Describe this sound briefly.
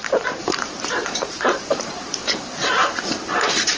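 Newborn puppy suckling from a feeding bottle's rubber teat: irregular wet sucking clicks and smacks.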